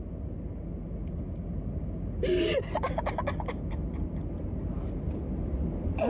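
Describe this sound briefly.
A woman laughing.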